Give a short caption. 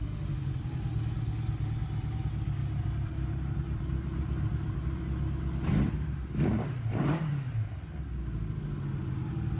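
1984 Honda GL1200 Gold Wing's liquid-cooled flat-four engine idling through an aftermarket exhaust and revved in short throttle blips, about six in all.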